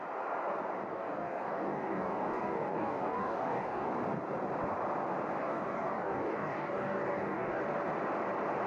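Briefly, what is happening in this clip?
Jet engine noise from a CRJ-700 regional jet landing: loud as it touches down, easing off briefly.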